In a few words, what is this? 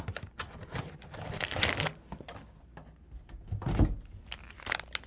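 snack wrapper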